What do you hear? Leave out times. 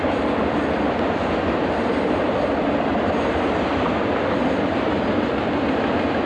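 Union Pacific freight train's double-stack container cars rolling past: a steady, loud rumble of steel wheels on rail that holds even throughout.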